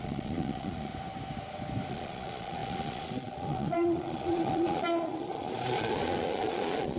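Nankai electric train running at the station with a steady whine over a low rumble, sounding its horn in a quick run of short toots about halfway through. A rushing hiss swells after the toots and drops away just before the end.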